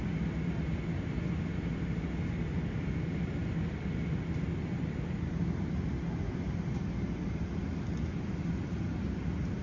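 Steady jet airliner cabin noise heard from inside the cabin: an even rush of engine and airflow with a low hum and a faint steady high whine.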